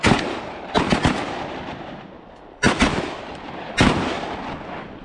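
Several duck hunters' shotguns firing a volley: about seven shots in quick, uneven succession, some nearly on top of each other, each followed by a trailing echo.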